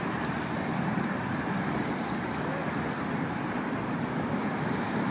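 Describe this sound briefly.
Steady rushing of wind and choppy water, with no distinct events.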